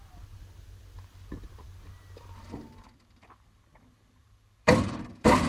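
Sheet-metal top enclosure panel of an MEP-802A generator being set down and pressed into place. A few faint taps come first, then near the end a run of loud metal bangs and rattles about half a second apart.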